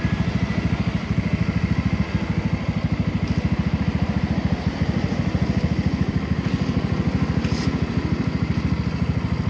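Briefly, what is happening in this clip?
Yamaha Mio i 125 scooter's single-cylinder engine idling steadily, with a fast even pulse.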